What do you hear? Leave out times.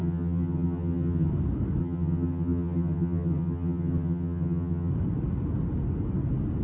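Steady cabin noise of a Boeing 737-800 on approach, heard from a window seat: a loud, even rumble of airflow and the CFM56 engines, with no distinct events.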